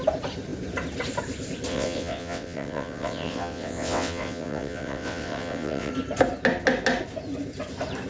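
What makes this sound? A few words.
metal tools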